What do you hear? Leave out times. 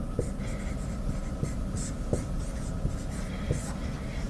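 Dry-erase marker writing on a whiteboard: a run of short scratchy strokes, with a few light clicks as the tip meets the board.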